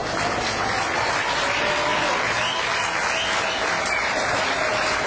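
Crowd of spectators applauding, a dense patter of many hands clapping.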